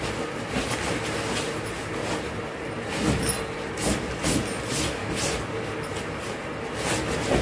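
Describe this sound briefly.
Bedding fabric rustling and swishing as a duvet cover is pulled and shaken over a comforter, in uneven strokes, over a faint steady hum.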